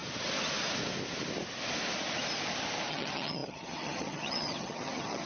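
Surf breaking and washing against the cliff below, with wind buffeting the microphone. In the second half a juvenile gull gives about three faint, high, thin begging peeps, each rising and falling.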